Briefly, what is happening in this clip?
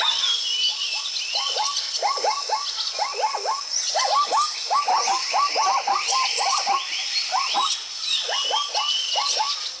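Zebra calling.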